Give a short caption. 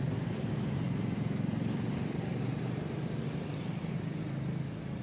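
Small motorcycles passing close by on a wet road, with steady street traffic behind.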